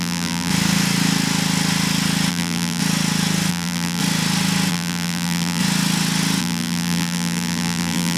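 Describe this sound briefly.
Sears ST 16 garden tractor's engine running steadily while pulling a plow through garden soil.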